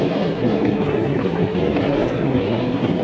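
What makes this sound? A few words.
wind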